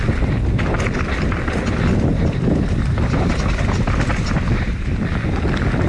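Wind buffeting the microphone during a fast enduro mountain bike descent, with tyres rolling over the dirt trail and short rattles and knocks from the bike over bumps.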